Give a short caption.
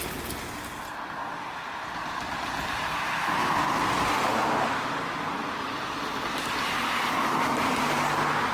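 Road vehicles driving over a railway level crossing.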